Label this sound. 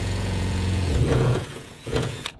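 power drill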